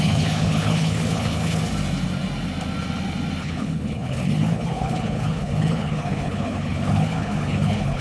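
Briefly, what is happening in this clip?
Kubota L4018 diesel tractor engine running under load while pulling a rotary tiller through wet paddy mud. Its engine speed rises and falls several times as the work goes on.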